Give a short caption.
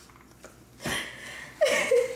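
Laughter in three bouts, broken up with sharp gasping breaths.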